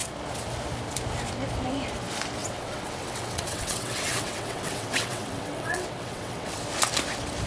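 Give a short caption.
Dry dead twigs snapping as they are cut with hand pruners.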